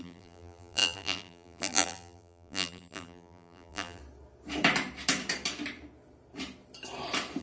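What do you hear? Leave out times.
A wrench clicking and scraping on the coupling nut of a braided flexible hose as the nut is tightened onto a toilet tank's inlet.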